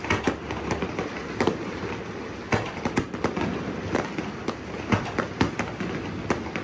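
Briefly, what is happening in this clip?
Fireworks going off in a dense, continuous barrage: aerial shells bursting and ground-level fireworks crackling, many sharp bangs and pops at irregular intervals.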